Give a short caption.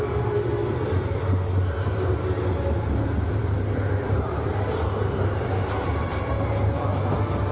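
Space Mountain roller coaster train rumbling steadily along its track at speed: a constant low rumble with rattling noise over it.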